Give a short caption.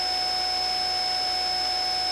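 Steady hiss with a few faint, unchanging whining tones, the highest the clearest: the helicopter crew's intercom recording with the microphones gated off between calls.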